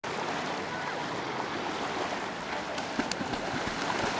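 Steady rushing of water that cuts in abruptly a moment in, with a faint click about three seconds in.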